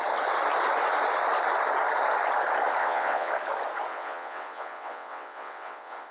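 Audience applauding, coming in suddenly, then slowly dying away over several seconds.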